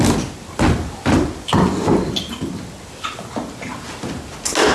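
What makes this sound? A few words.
footsteps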